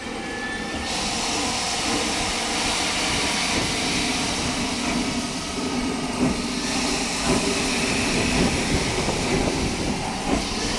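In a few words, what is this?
steam locomotive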